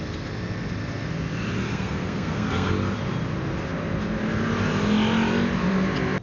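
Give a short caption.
Street traffic with a motor vehicle's engine running close by.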